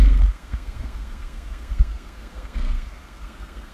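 Two short gusts of air rumbling on the microphone at a trumpet's bell, one at the start and a shorter one about three seconds in, with a single light click between them.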